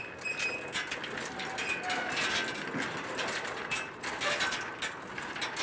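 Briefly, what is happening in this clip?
A few faint clicks.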